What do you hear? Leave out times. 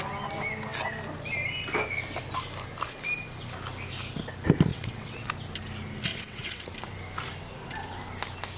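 Cattle mooing several times in long, low calls, over sharp taps of a knife on a wooden cutting board.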